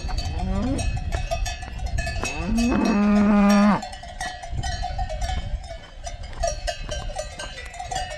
Pizol, Switzerland, Five Lakes Hiking Tour
Hiking in Switzerland, 2300 m altitude, trying to catch the last cable car which should take us back to the valley.... Five Lakes Hiking Route, Pizol, August 2009.